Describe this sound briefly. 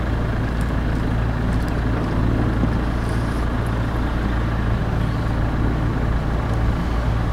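Steady low hum of a vehicle engine idling, with a few faint ticks over it.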